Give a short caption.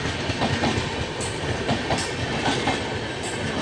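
Passenger train coaches rolling past at speed, their wheels clattering over the rail joints in a repeating clickety-clack.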